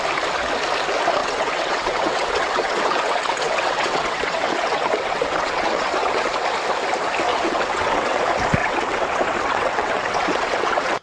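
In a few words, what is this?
water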